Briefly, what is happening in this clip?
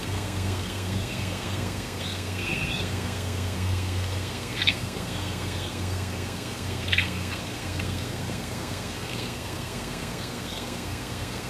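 Wild birds calling.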